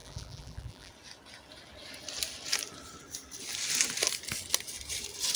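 Footsteps rustling and crackling through dry grass and fallen leaves, faint at first and getting louder from about one and a half seconds in.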